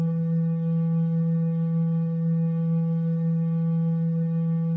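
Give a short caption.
Phone-speaker cleaning tone: a loud, steady, unchanging low-pitched tone, played to shake dust and water out of a phone's speaker.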